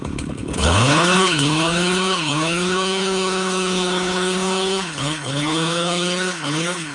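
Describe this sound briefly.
Large Husqvarna two-stroke chainsaw running low.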